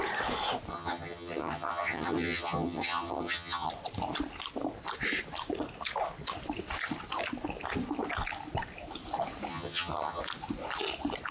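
Two men eating squid and radish soup up close: chewing, mouth smacks and slurps, with chopsticks and spoons clicking against stainless steel bowls.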